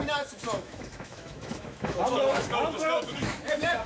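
Men's voices shouting from ringside, coaching a fighter during the bout, with a quieter gap in the middle.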